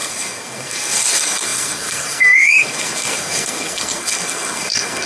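Dry leaf litter rustling and crackling in scattered short ticks under a macaque's hands and feet, with one short, high, slightly rising call about two and a half seconds in, the loudest sound.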